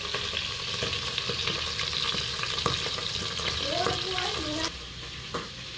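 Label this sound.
frying food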